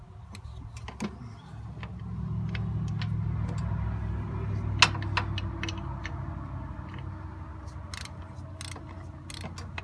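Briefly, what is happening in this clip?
Metal hand tools clicking and clinking against a tractor's air-conditioning compressor and its mounting bracket as it is worked loose.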